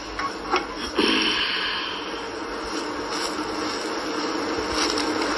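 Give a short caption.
Dosa sizzling on a hot flat pan with a steady hiss, while a metal spatula scrapes and taps against the pan a few times.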